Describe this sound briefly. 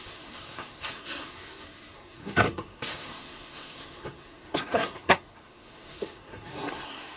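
A steady outdoor hiss.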